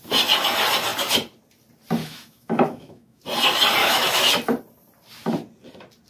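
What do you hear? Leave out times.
Ovolo moulding plane cutting a profile along a cherry board.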